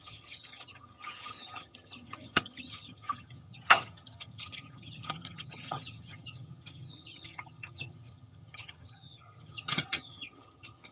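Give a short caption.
Chickens clucking on and off, with a few sharp clicks and knocks in between.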